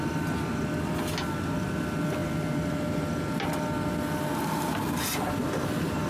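JCB 3DX backhoe loader's diesel engine running steadily with a thin steady whine, and a few short sharp knocks, the loudest about three and a half seconds in.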